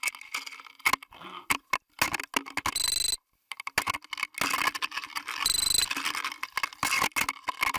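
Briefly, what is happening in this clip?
Underwater camera housing scraping and crackling in irregular bursts as it is jostled in the water, with a few short high tones cutting in.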